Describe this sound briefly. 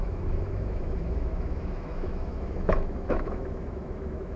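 Prophete Entdecker E-2000 e-bike riding over rough ground.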